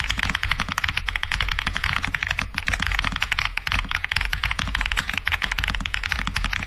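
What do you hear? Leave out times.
Continuous, fast typing on a Royal Kludge RK M87 mechanical keyboard in its stock, unmodified form: a dense, unbroken run of keystroke clacks.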